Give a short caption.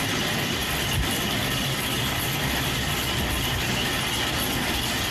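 Electric motor and belt-driven screw mechanism of a henequen fibre baling press running with a steady mechanical hum.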